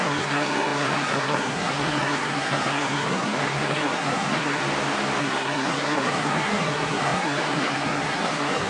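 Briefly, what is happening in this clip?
Large metal-grilled Mastercraft floor fan running steadily: an even rush of air over a constant low motor hum.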